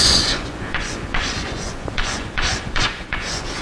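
Chalk on a chalkboard as capital letters are written, about seven short, sharp taps and strokes at uneven intervals.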